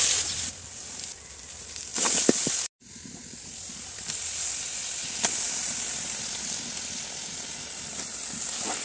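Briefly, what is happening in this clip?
Mutton in spice paste sizzling in hot oil in a black iron kadai.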